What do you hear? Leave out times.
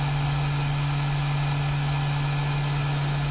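Hot air gun's blower running with a steady low hum while a chip is reflowed onto a laptop logic board.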